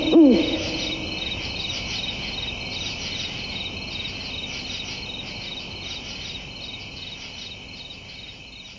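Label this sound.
owl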